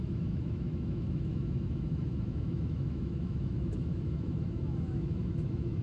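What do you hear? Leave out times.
Steady cabin rumble of a Boeing 777-200 in flight, from its engines and the airflow, heard inside the passenger cabin, with a faint steady high tone over it.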